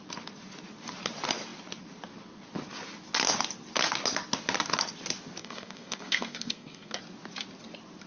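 Handling noise from vinyl toy figures being moved about on a fabric blanket: irregular rustles, crinkles and small clicks and knocks, with a dense, louder cluster a little before the middle.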